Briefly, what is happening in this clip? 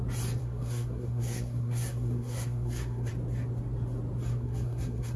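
Felt-tip marker rubbing back and forth on paper, colouring in an area.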